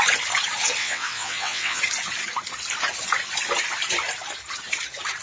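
Water splashing and churning as a crowded mass of climbing perch thrash at the surface: a dense, irregular patter of many small splashes.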